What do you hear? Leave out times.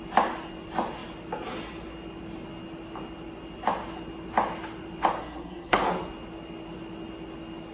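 Kitchen knife slicing eggplant on a plastic cutting board: about ten sharp, irregular knocks as the blade goes through and hits the board.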